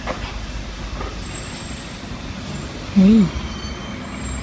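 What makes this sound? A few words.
airsoft rifle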